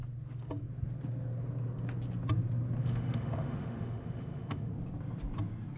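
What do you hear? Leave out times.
Vacuum cleaner canister and its metal latch clamp being handled: irregular clicks, knocks and rattles.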